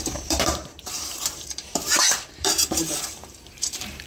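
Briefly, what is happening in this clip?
Steel spoon stirring a dry puffed-rice bhel puri mixture in a stainless steel bowl, scraping and clinking against the metal in irregular strokes.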